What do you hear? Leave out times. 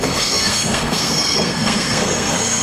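Two coupled CrossCountry Class 220 Voyager diesel trains pulling away over curved pointwork, their wheels squealing in high steady tones over the rumble and clicking of the wheels over the rail joints.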